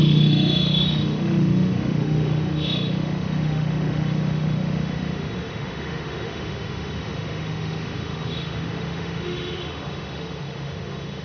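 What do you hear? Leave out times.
Street traffic.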